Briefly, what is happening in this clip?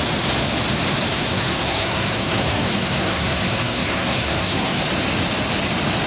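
Man-made waterfall, water pouring over a stone dam wall into a churning pool below: a loud, steady rush.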